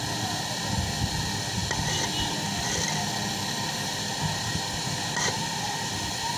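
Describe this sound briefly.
Silicone pastry brush spreading pizza sauce over raw dough in a pan: faint soft brushing over a steady background hiss.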